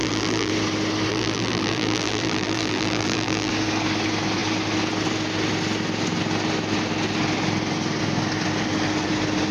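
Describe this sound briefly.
Mahindra 475 four-cylinder diesel tractor driving a thresher through its power take-off, chopping crop stalks into fodder chaff: a loud, steady running with one constant humming tone. The engine is under load from wet stalks, which the operator gives as the reason the tractor was bogging down.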